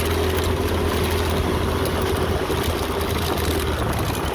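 Small motorcycle running at a steady riding speed, heard from the rider's seat: a steady low engine drone over road noise.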